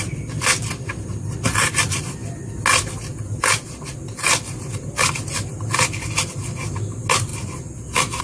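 Kitchen knife slicing lemongrass stalks on a plastic cutting board: a crisp tap with each cut, a little over one a second at an even pace.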